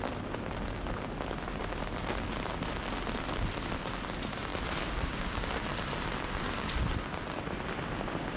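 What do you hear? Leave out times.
Steady rain falling on the street, an even hiss with many fine drop ticks.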